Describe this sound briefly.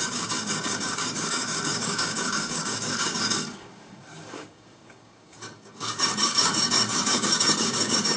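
Oiled diamond sharpening stick rubbed rapidly back and forth across the face of a carbide tooth on a circular saw blade, honing the dull tooth sharp: a dry, fine rasping.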